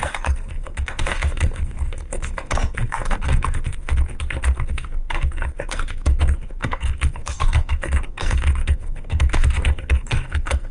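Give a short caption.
Rapid, continuous typing on a gasket-mounted CIDOO ABM066 Alice-layout mechanical keyboard fitted with pre-lubricated CIDOO Silent Blue linear switches. The keystrokes are a quiet, smooth-sounding stream of separate clicks.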